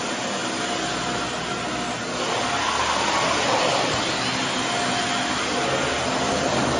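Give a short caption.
Upright Dyson vacuum cleaner running steadily as it is pushed back and forth over carpet.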